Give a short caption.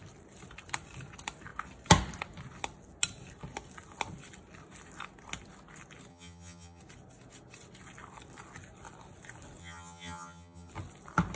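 Silicone spatula stirring thick pancake batter in a glass bowl: soft, wet squelching and scraping, with a few sharp knocks against the glass.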